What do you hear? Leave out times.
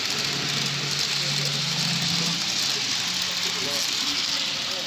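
Indistinct voices of people talking in a room.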